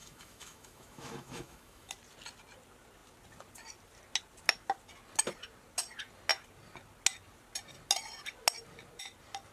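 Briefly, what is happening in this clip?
Metal spoon stirring and scooping chopped salsa in a ceramic bowl, with irregular clinks of the spoon against the bowl.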